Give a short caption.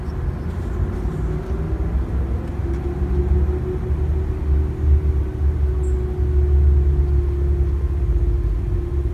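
Steady low rumble throughout, with a faint steady hum over it.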